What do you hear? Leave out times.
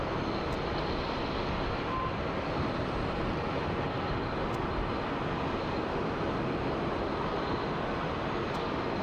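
Jet airliner engines heard as a steady, dense rushing noise.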